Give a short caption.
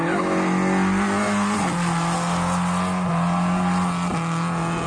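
Toyota AE86 Corolla drifting, its engine revved hard.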